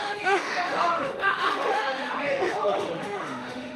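Several people talking over one another: indistinct chatter with no clear single voice.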